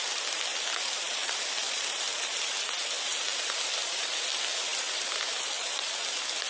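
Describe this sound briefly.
Rain falling on a pond: a steady, even hiss of rain with scattered sharper drop ticks.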